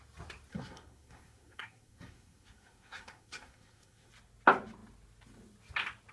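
Snooker balls being handled on the table: a sharp knock about two-thirds of the way through and a second, lighter knock near the end, with fainter taps between.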